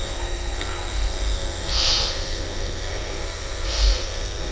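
Steady electrical mains hum, with two brief soft hisses about two and four seconds in.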